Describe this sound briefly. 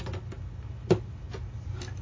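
Plastic Lego pieces clicking and knocking as they are handled and pressed together on a wooden table. Irregular small clicks.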